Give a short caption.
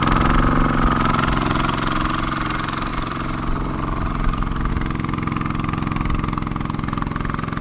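Kubota two-wheel walking tractor's single-cylinder diesel engine running hard, pulling a loaded trailer through mud.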